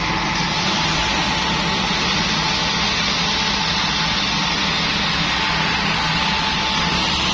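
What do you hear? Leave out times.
Massey Ferguson 385 tractors' diesel engines running steadily under heavy load, straining to tow a trolley of sugarcane that is stuck fast.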